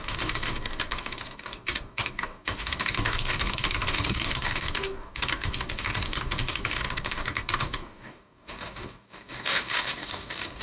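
Rapid typing on a computer keyboard, a dense run of key clicks with short pauses. Near the end a foil trading-card pack crinkles as it is torn open.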